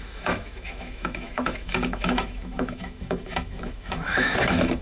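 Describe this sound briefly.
Clicks, taps and knocks of hands handling plastic and metal parts at a lawnmower engine's carburettor.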